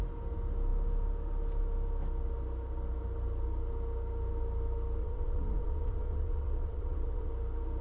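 A vehicle's engine running steadily at low revs, heard from inside the cab: a constant low rumble with a steady whine above it.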